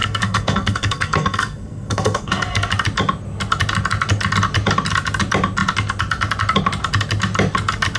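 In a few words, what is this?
computer keyboard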